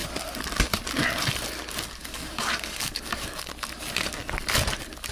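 Clear plastic shrink-wrap crinkling and crackling as it is pulled and peeled off a cardboard trading-card box, with irregular sharp crackles.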